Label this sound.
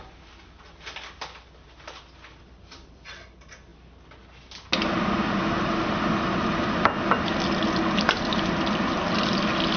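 frying egg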